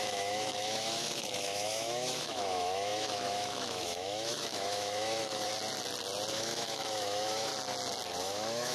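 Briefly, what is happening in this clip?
Alpina Star 55DP petrol brushcutter's two-stroke engine running hard while cutting dry weeds. Its pitch rises and falls again and again as the load changes.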